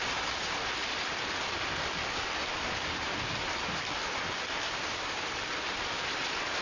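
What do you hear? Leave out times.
Steady rain falling during a thunderstorm.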